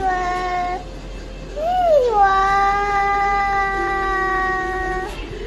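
A young boy's voice making long, drawn-out sung vowel sounds: a short held note, then after a brief pause a note that swoops up and down and is then held steady for about three seconds.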